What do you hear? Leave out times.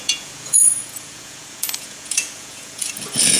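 Irregular metal clinks, taps and knocks of hand tools and a gear puller working on an old air compressor pump's pulley as it is being taken off.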